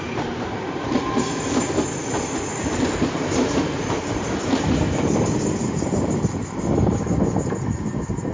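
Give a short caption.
Class 323 electric multiple unit pulling away from a station.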